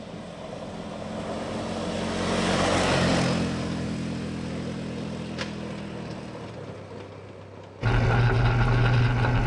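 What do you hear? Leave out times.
An ATV engine approaches and passes.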